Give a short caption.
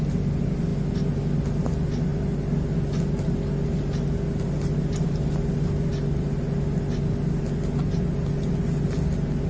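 A steady low hum in a room.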